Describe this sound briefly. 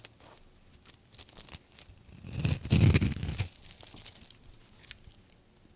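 Crunchy dry bar soap being cut into cubes with a blade and crumbled by hand.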